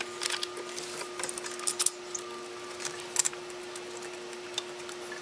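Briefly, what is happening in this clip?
Scattered metal clicks and clinks of hand tools and an alternator being fitted into its bracket in a car engine bay, over a steady low hum.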